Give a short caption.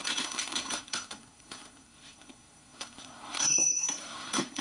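Manual typewriter typing in bursts of keystrokes with short pauses between them. A short ringing ding.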